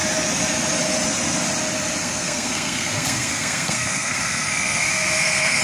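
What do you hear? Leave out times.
PESA Dart electric multiple unit passing close by, a rumble that swells as the carriages go past, with a steady whine from its traction equipment. A few irregular sharp snaps break through, the crackle of the pantograph arcing on the frosted contact wire.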